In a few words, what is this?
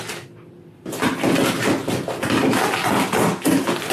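knife on cardboard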